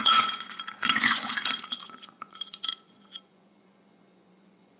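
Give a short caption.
Fingers tapping and rubbing inside a white porcelain bowl, making it ring with a clear, steady tone under a quick run of light clinks.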